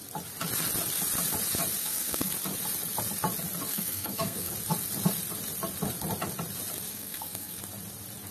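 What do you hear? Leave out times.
Chopped shallots and garlic sizzling in hot oil in a nonstick frying pan, with a wooden spatula scraping and clicking against the pan as they are stirred.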